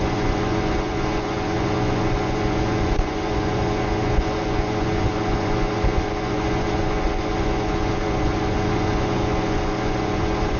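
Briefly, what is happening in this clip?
Weight-shift microlight trike's pusher engine and propeller running steadily in cruising flight, with constant wind noise rushing past.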